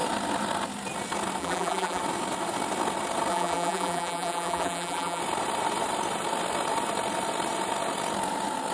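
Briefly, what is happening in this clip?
A milling machine's spindle runs steadily while a 5 mm slot drill cuts a through-slot in a clamped metal mould plate, making a continuous machining whine with a few held tones.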